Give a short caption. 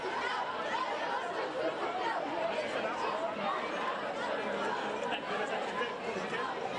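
Large marching crowd chattering, many voices talking at once in a steady, continuous hubbub.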